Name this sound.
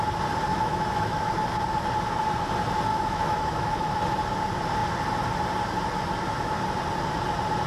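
airplane engine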